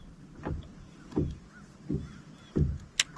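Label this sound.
boat hull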